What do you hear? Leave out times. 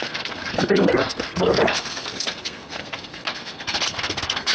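Wet plaster cloth being dipped in a tray of water and smoothed by hand over foam: irregular wet rubbing and splashing.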